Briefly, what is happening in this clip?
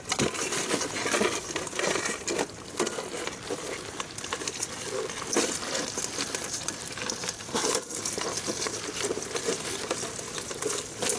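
Live freshwater crabs scrabbling in a steel bowl with a little water. Their legs and claws click and scrape on the metal as the water sloshes.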